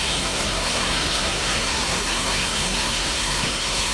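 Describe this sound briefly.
Compressed-air fogging gun blowing a mist of oil undercoating into the inside of a pickup tailgate through its drain hole.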